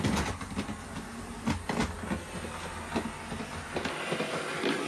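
Electric model train running along the layout track: a low rumble with irregular clicks of the wheels over the rail joints, the rumble stopping about four seconds in.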